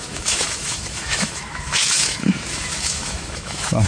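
Short rustles of lime-tree leaves and branches brushing past, the loudest about two seconds in, with faint footsteps.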